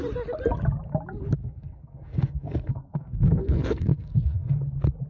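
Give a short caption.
Muffled sound of water moving around a submerged camera microphone: a constant low rumble, with bubbling and many sharp clicks and knocks.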